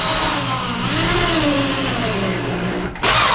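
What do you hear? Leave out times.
Corded electric drill drilling into the wall, its motor speed wavering under the trigger.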